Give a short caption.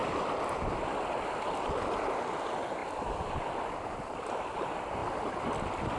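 Small waves washing and breaking onto a sandy shore, rising and falling in surges.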